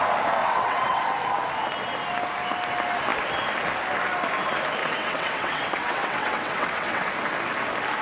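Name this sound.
audience applause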